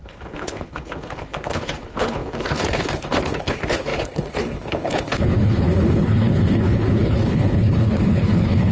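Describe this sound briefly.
A steady low mechanical hum runs under stir-frying in a pan, with a few light clicks of a wooden spatula against the pan.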